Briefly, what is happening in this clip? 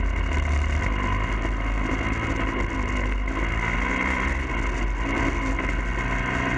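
2022 Husqvarna TE300i's 300 cc two-stroke engine running as the bike is ridden, its pitch rising and falling with the throttle.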